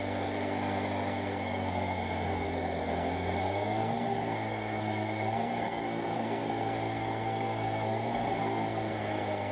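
Two-stroke gas-powered cut-off saw running at full speed, its steel cutoff wheel grinding slowly through a truck's steel leaf spring. The engine pitch dips a few times as the wheel bites under load, and the sound stops abruptly near the end.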